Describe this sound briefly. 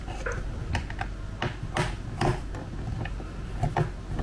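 Scattered light clicks and taps of a small Phillips screwdriver turning screws out of a laptop's metal bottom case.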